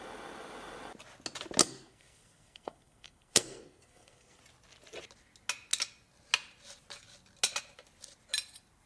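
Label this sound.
power tool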